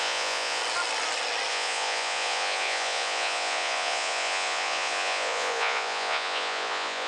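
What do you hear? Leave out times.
Diesel engine of a farm-stock International tractor running steadily, hitched to the pulling sled before its pull, together with the engine of the sled's own tow tractor.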